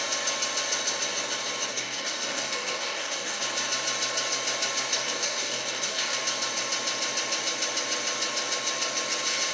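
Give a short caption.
Vintage Craftsman 12-inch bandsaw (model 103-24250) running steadily with a constant whine, while an oil stone is held against the back edge of the moving blade to hone it smooth, adding a steady scraping hiss.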